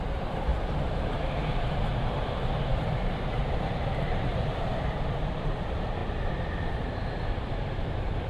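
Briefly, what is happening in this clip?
Steady city traffic noise: cars and heavier vehicles running on a busy road, a constant rumble with no single vehicle standing out.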